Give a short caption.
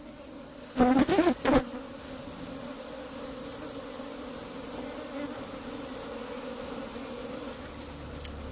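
A colony of honey bees buzzing in a steady, even hum from an opened box hive as its comb is being handled.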